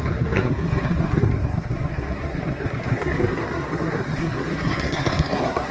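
Diesel tractor engine running steadily at low revs.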